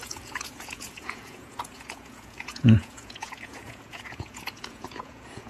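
Dogs eating steamed sweet potato from a hand: soft chewing, licking and lip-smacking clicks. One short, low voice-like grunt about two and a half seconds in is the loudest sound.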